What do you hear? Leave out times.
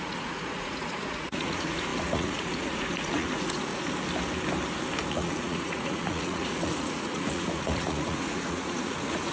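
Pork steaks and sliced onions sizzling as they fry in hot oil in a nonstick pan: a steady sizzle with small spitting ticks.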